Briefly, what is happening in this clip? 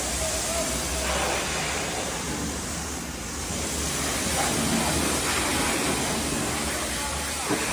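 High-pressure washer jet hissing as it sprays water over a car's body to rinse off foam, a steady hiss that swells and eases as the wand moves, over a steady low hum.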